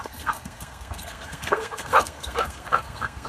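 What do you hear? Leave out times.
Dogs whining and yipping faintly in a string of short, high calls while they play, with faint rustling of dry leaves underfoot.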